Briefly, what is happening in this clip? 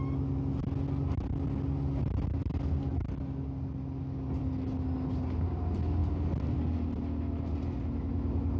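Alexander Dennis Enviro400 double-decker bus heard from a passenger seat inside: the diesel engine's steady drone as the bus drives, its pitch stepping several times as it changes speed.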